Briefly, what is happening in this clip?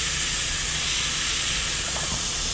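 Compressed air hissing steadily through an Iwata gravity-feed airbrush as the trigger is held to spray paint.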